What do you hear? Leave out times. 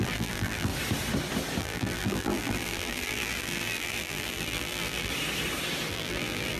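Car wash vacuum hose sucking with a steady hiss as it cleans a car's floor and seats.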